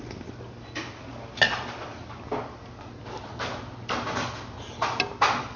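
Slurping of broth and noodles from a large bowl of meat noodle soup: a series of short, noisy slurps, the loudest about one and a half seconds in and again near five and a half seconds, with light clinks of chopsticks and ladle against the bowl.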